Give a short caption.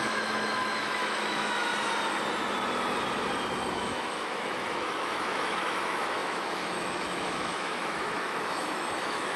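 Turbofan engines of a taxiing Embraer 190 airliner.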